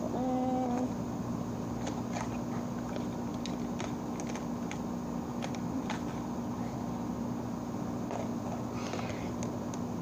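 Scattered light clicks and taps of hard plastic toy parts being handled and fitted together, the sharpest about eight and a half seconds in, over a steady low hum. A brief steady tone sounds about half a second in.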